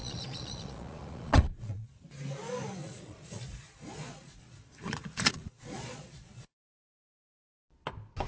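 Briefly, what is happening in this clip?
Sounds of getting into a Mercedes-Benz A-Class.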